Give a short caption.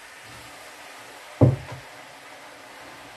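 Cut potatoes hitting hot oil in a pot of frying onion and carrot.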